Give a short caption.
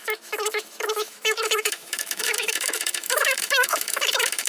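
Hand socket ratchet clicking as it is worked on the tandem pump bolts.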